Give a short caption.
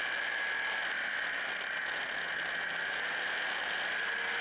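Modified race car's engine at racing speed, recorded onboard: loud and continuous.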